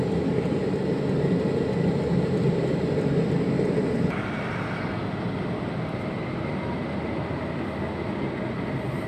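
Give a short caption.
Steady road and engine noise of a car cruising on a highway, heard from inside the cabin.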